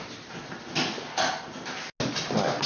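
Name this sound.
dog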